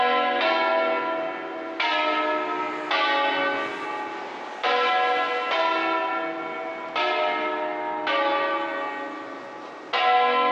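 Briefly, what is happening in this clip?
Church tower bells ringing a peal.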